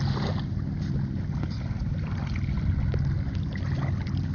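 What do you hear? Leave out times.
Steady low drone of a boat engine out on the sea.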